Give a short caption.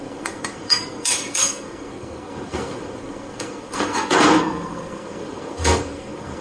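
Steel spoon clinking against an aluminium kadai and a glass bowl while soup is ladled out.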